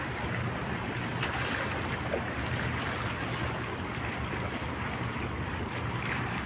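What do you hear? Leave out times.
Harbour ambience: a steady low hum from boat engines over an even hiss of wind and water. The lower hum holds steady.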